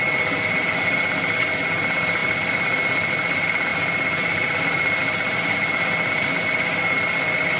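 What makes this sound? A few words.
stand mixer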